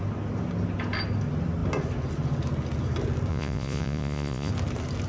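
Curry leaves and mustard seeds frying in hot oil in a kadhai: a soft steady sizzle with scattered pops and crackles, over a low hum.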